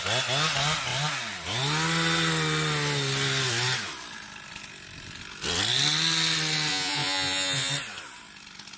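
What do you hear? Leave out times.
Chainsaw cutting through lake ice.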